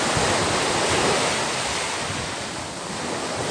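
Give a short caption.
Small ocean waves breaking and washing up onto a sandy beach.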